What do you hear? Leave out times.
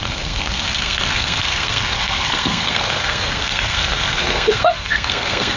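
Floating pond fountain spraying.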